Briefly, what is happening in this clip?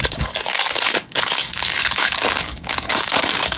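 Foil wrapper of a Topps 2020 Series 2 jumbo baseball card pack being torn open and crinkled by hand.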